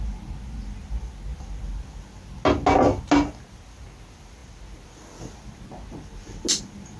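A man taking a big mouthful of beer from a glass, faint, followed by three short sharp sounds about two and a half to three seconds in. A single soft click comes near the end.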